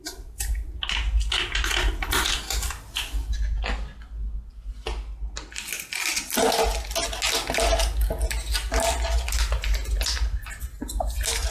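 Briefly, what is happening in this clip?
Plastic cup-noodle seasoning and sauce sachets being shaken, crinkled and torn open.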